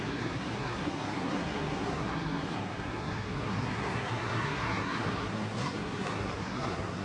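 Steady road traffic noise from cars, taxis and scooters on a multi-lane city road, with a low engine hum under it and one vehicle passing louder about four to five seconds in.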